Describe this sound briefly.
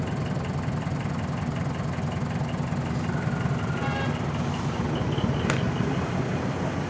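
Large truck diesel engine idling steadily with a low, pulsing rumble.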